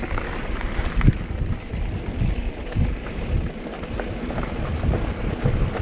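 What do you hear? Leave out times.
Mountain bike riding down a dirt trail: uneven rumbling buffets of wind on the camera's microphone, with scattered clicks and rattles from the bike.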